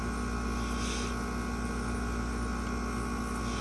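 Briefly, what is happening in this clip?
Steady electrical hum.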